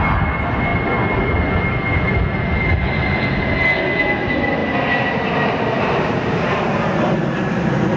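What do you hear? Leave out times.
Airplane passing low overhead: a loud, steady engine noise with a thin whine that falls slowly in pitch as it goes over.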